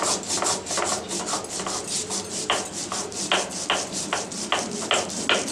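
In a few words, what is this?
kitchen utensil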